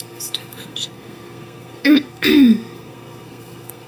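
A woman clears her throat about two seconds in, in two quick pushes: a short one, then a longer one whose voiced tone falls in pitch. Faint mouth clicks come before it.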